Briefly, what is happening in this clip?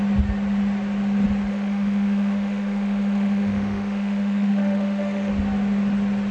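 A steady electrical or appliance hum at one low pitch with faint overtones. A few soft low knocks, like handling near the microphone, come and go.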